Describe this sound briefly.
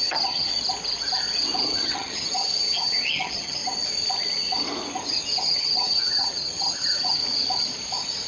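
Chorus of calling insects.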